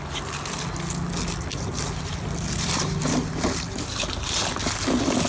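Jetson Rave Extreme Terrain hoverboard rolling over asphalt strewn with dry leaves: irregular crunching and crackling from the wheels, thicker toward the end, with a low steady hum for a couple of seconds near the start.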